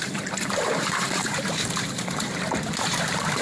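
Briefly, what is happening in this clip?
Two Dobermanns wading through shallow lake water over stones, their paws splashing.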